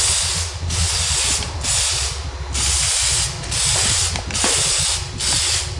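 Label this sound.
spray paint can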